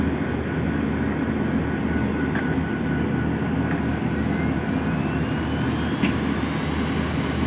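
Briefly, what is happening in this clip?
Steady background room noise, a constant hum.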